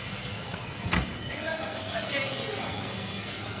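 Car engines running as vehicles move close by, with voices in the background and a single sharp bang about a second in.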